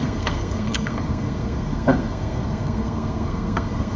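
A handful of faint, light clicks, spaced irregularly, from a watchmaker's steel screwdriver touching the watch movement and its metal movement holder.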